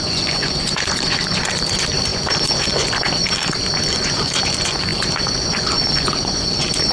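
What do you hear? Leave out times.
Cats chewing chicken treats: scattered small clicks and crunches at an irregular pace, with a steady high-pitched whine behind them.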